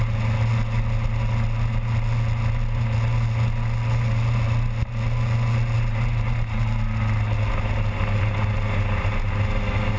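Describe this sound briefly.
Yamaha R6's inline-four engine running at low, fairly steady revs as the bike rolls slowly, heard from a camera mounted on the bike.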